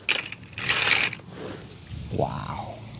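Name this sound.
clatter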